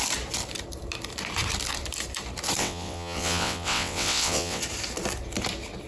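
Paper banknotes rustling and a clear plastic cash envelope crinkling as bills are handled and slid into it, in short soft scattered rustles.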